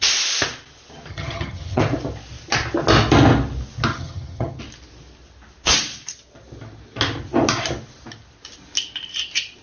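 Quick-connect fittings on a coiled air hose and an air blow gun being handled and coupled. A short hiss comes near the start, then rustling and knocking of the fittings, and a sharp click about five and a half seconds in.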